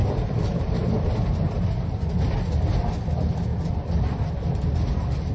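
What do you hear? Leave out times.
Twin Honda 250 hp V6 outboards running steadily with the boat under way, heard from inside the wheelhouse as a continuous low rumble.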